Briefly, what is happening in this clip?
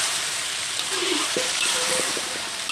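Whole button mushrooms sizzling in hot chili oil in a metal wok, with a steady frying hiss.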